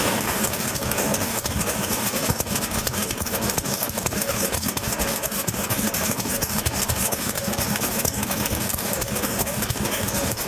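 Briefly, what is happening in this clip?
Two 2 hp Sundial stationary engines, a Type A and a Type B, running steadily with a fast, even stream of mechanical knocks.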